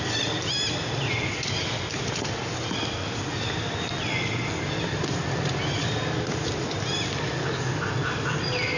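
Several short, high-pitched animal calls, each falling in pitch, over a steady low background. A few sharp clicks and knocks are scattered through it.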